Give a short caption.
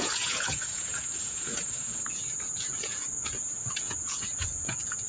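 Steady high-pitched buzzing of insects, crickets or cicadas, calling without pause.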